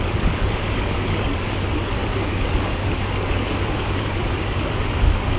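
Steady rushing hiss of a shallow mountain stream flowing over a riffle.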